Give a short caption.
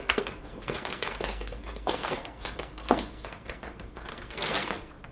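Motherboard box being opened and its packaging handled: cardboard and plastic crinkling and rustling, with light knocks, at an irregular pace.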